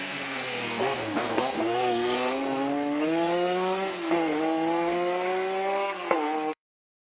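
Race car engine accelerating hard through the gears, its pitch climbing and falling back at each upshift, three times. The sound cuts off suddenly near the end.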